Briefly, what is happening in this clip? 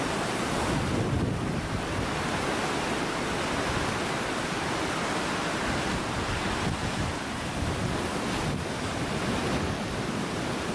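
Rough sea breaking against a rock breakwater and pier, with wind blowing on the microphone: a loud, steady rush that swells now and then.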